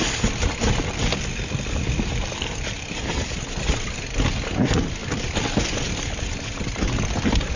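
Mountain bike riding downhill over a rocky, leaf-covered singletrack: a constant rolling rattle of tyres over dry leaves and stones, with sharp knocks and clatter from the bike as it hits rocks.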